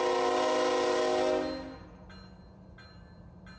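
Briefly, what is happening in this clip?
Freight train's diesel locomotive horn sounding three blasts.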